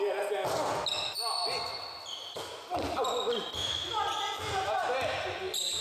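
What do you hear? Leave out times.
Basketball bouncing repeatedly on a hard court during a half-court game, with players' voices calling out over the play.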